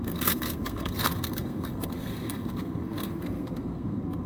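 Wrapper of a pack of hockey cards crinkling and tearing as it is opened by hand, a quick run of crackles over the first three seconds or so, then fainter handling. A steady low rumble of the car cabin runs underneath.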